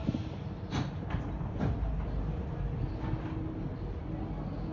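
Alstom NS-16 rubber-tyred metro train running, heard from inside the car: a steady low rumble with several sharp clacks in the first two seconds.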